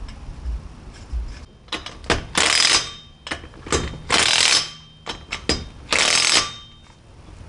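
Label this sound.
impact wrench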